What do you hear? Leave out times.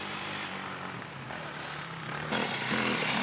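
Dirt bike engines running under load up a steep rocky climb, first at a distance.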